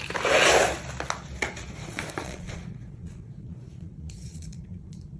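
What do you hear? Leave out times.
Green gas hissing as an airsoft gas-blowback pistol magazine is charged from a can, with a few clicks between the hisses.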